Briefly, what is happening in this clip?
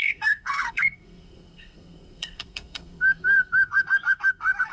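Male white-rumped shama singing three loud bouts of fast, varied whistled phrases, with soft chattering between them. Groups of sharp clicks come before the bouts: the shama's excited ticking.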